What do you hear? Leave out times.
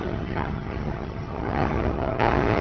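Demolition excavator's hydraulic shear biting into and tearing a steel stairway frame: harsh metal grinding and screeching.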